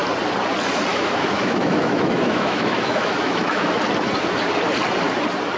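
Steady waterside harbour ambience: wind on the microphone and lapping water, with a faint steady low hum under it, swelling a little about two seconds in.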